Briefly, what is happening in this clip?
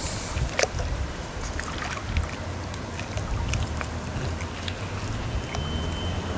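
Japanese macaque wading and swimming in a pond, the water sloshing and lapping faintly around it, with a few small splashing clicks.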